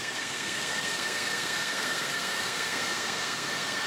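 Steady rush of floodwater pouring over a dam's spillway, the reservoir full and overflowing after heavy rain. A thin, steady high tone runs through it.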